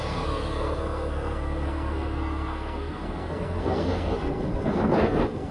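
Motorcycle engine running, heard from on board the bike, a steady low hum that turns rougher and noisier with wind rush from about two and a half seconds in, loudest near the end as the bike rides on.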